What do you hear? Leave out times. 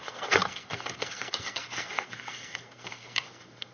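Kraft cardboard gift box being handled and folded together, with rustling and a few sharp clicks and crackles as the backing film is peeled from its glue strips and the sides are pressed into place.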